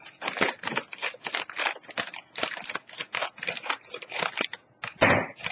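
Crinkly plastic snack-chip bag being handled and opened: a quick, irregular crackle of the film, with one louder crunch of the bag about five seconds in.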